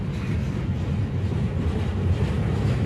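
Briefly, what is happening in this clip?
CSX freight train's boxcars and hoppers rolling past close by: a steady heavy rumble of steel wheels on the rails, with faint clicks from the wheels.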